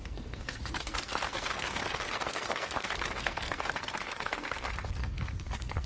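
Crowd applauding: dense clapping that swells about half a second in and keeps up steadily.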